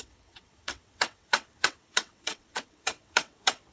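A tarot deck being overhand shuffled by hand: sharp card clicks, a few scattered at first, then a steady even run of about three a second from about a second in.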